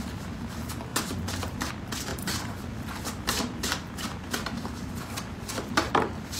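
A deck of oracle cards being shuffled by hand: a faint, irregular run of soft card flicks and slaps, several a second.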